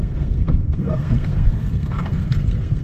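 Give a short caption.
A nylon gill net being hauled by hand over the side of a small outrigger boat: scattered short clicks, rustles and knocks of mesh, floats and hands against the hull, over a steady low rumble.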